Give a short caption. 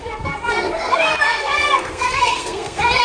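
A crowd of young children shouting and calling out over one another at play, many high voices overlapping without a break.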